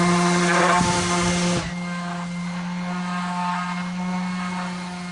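Random orbital sander running on 2x4 framing lumber, easing over the edges of the railing pieces: a steady motor hum under a scratchy sanding hiss. The hiss drops away suddenly about one and a half seconds in, leaving the quieter steady hum.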